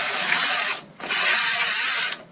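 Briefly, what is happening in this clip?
Metal needles of a Brother KH710 knitting machine clicking and clattering as they are pushed back and forth along the needle bed by hand, testing that they slide freely.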